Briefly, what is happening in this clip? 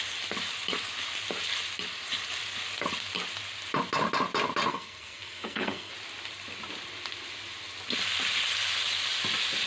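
Chopped vegetables and sliced hot dog sizzling in oil in a metal wok, with a wooden spatula scraping and knocking against the pan as it stirs.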